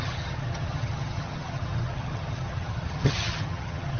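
Steady low hum of background noise picked up by the microphone, with a single short thump about three seconds in.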